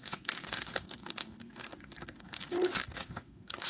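Shiny foil trading-card pack being torn open by hand: a run of crackling rips and crinkles of the wrapper.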